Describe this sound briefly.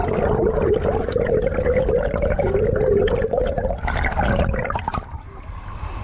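Stream water heard from a microphone underwater: a loud, muffled bubbling and gurgling of current over a pebble bed.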